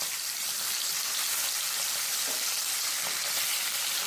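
Tangra fish sizzling in hot mustard oil in a kadai as more fish are slid into the pan, a steady hiss with a few faint crackles.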